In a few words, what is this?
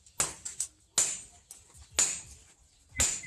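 hammer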